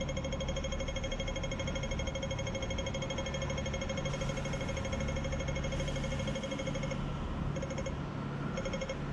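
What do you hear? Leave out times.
Hong Kong pedestrian crossing audible signal.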